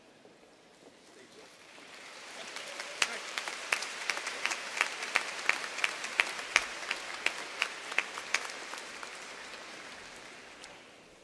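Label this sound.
applause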